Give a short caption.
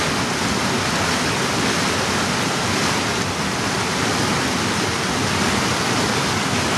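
Mountain creek rushing over boulders in white-water cascades, a loud, steady rush of water with no pauses.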